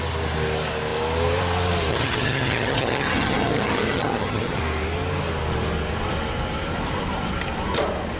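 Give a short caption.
Mountain bike riding downhill onto an asphalt road: continuous tyre and wind noise.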